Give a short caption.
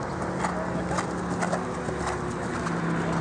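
A horse cantering on turf.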